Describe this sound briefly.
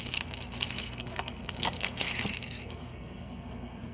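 A plastic cassette case being handled, with a few light clicks.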